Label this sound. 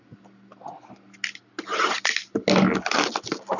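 shrink wrap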